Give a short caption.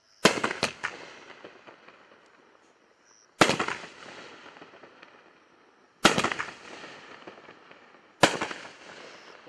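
A 12-shot aerial fireworks cake firing shot after shot.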